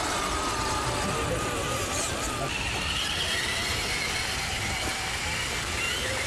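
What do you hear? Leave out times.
A steady, noisy whir with a faint wavering whine runs for most of the time. It cuts off suddenly, and two sharp chopping strikes follow as a blade hacks at a piece of wood; these strikes are the loudest sounds.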